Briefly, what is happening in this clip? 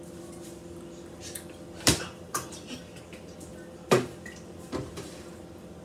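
A few sharp knocks and clatters of things being handled at a kitchen counter.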